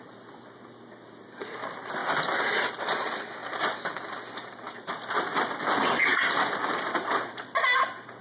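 Thin nylon fabric of a pop-up play tent rustling and flapping in uneven stretches as it is brushed and shaken. A short high squeal comes near the end.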